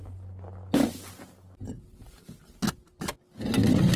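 A sharp smack about a second in as a balloon lands and bursts, then a few light knocks. Near the end comes a rattling rumble as a glass jar packed with rubber bouncy balls rolls down a wooden ramp.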